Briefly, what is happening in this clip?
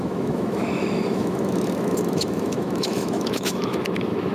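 Fishing boat's engine running steadily.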